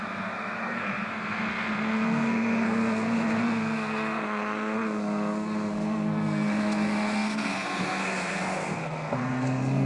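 Peugeot 205 GTI rally car's engine running hard as the car drives a gravel stage at speed; the engine note steps up and down in pitch a few times.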